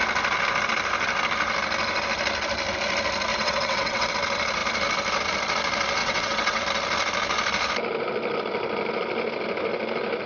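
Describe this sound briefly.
Motor-driven cast-iron meat grinder running steadily while grinding whole fish through its plate. It runs without a break.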